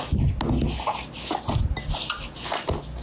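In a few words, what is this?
slime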